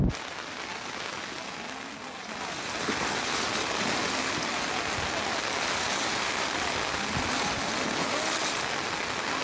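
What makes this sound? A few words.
rain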